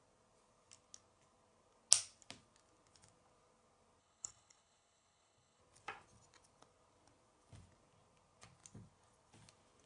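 K'nex plastic rods and connectors being handled and snapped together: scattered sharp plastic clicks, the loudest about two seconds in.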